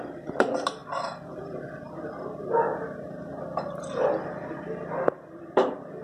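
Steel spoon stirring a thick minced-meat masala mixture in an aluminium pot, with a few sharp clinks of the spoon against the pot.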